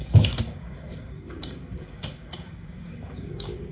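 Close-up eating sounds: roast chicken pulled apart by hand and chewed, with scattered wet mouth clicks and smacks and a short louder sound about half a second in.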